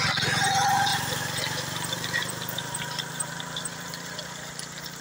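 Motorcycle engine running as it passes close by, then fading away over the next few seconds.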